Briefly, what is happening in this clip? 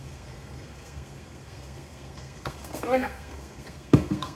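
A low steady hum, with a woman's voice speaking briefly a few times.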